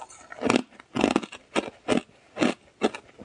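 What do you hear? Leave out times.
Hard ice being bitten and chewed: a rapid, irregular run of loud crunches and cracks as the ice breaks between the teeth.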